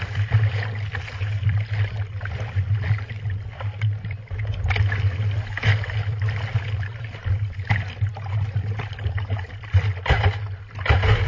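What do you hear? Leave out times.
Kawasaki 650SX stand-up jet ski's two-stroke twin engine idling with water splashing against the hull.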